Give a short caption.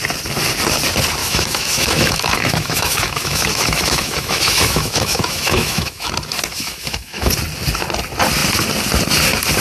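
Cardboard and clear plastic doll packaging crinkling and crackling as hands untwist wire twist ties and pull the dolls free of the box insert: irregular clicks and rustles.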